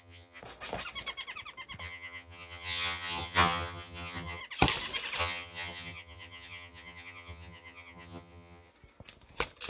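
Small cage birds singing fast trills of short chirping notes, twice, with a rustling stretch and two sharp knocks in the middle.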